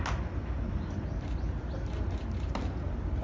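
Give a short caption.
Outdoor ballpark background.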